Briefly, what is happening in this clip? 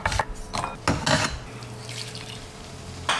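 A string of separate kitchen handling sounds: metal utensils clinking and scraping against saucepans and bowls, with knocks and rustles in between and short quiet gaps.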